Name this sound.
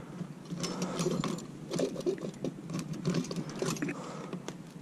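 trap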